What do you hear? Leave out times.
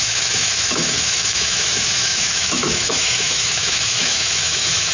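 Ground pork with tomato and onion sizzling in oil in a wok, browning. Wooden spatulas stir it, scraping and tapping against the pan at irregular moments.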